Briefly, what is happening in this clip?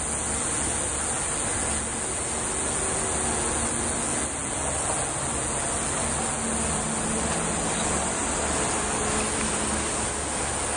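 Steady high-pitched insect chorus with a low, steady rumble underneath.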